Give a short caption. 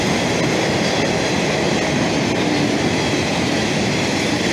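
Long train of empty flat wagons rolling steadily past on the rails with a continuous rumble and the clickety-clack of wheels over rail joints.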